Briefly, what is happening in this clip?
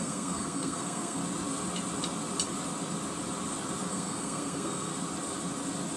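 A hand hammer striking a steel bar on an anvil. There are a few scattered blows early on.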